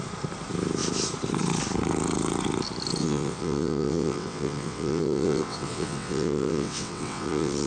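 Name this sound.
cat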